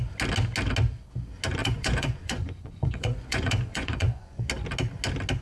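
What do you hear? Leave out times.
Mechanical clacking.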